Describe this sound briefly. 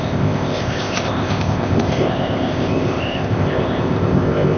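Steady low hum of outdoor urban background noise.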